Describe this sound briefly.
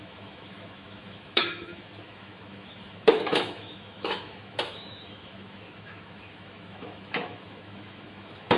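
A serving spoon knocking and scraping against the pots as cooked rice is spooned out and spread over the biryani layer: short irregular clinks and taps, some in quick pairs.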